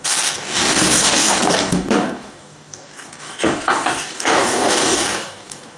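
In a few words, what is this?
plastic wrapping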